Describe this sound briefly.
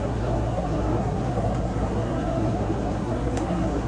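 Inside a semi-truck cab at highway speed: the diesel engine's steady drone with a held hum, over constant tyre and road noise.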